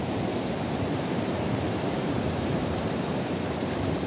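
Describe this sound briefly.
Steady rushing water noise, even and unbroken, with no distinct events.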